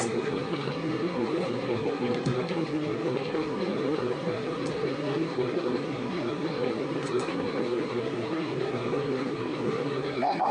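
Steady hum of a ventilation fan running, with a few faint brief clicks and a soft knock about two and a half seconds in.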